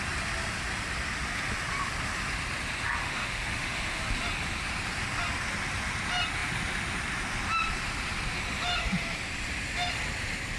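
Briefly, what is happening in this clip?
Steady rushing of a small waterfall and stream running into a pond.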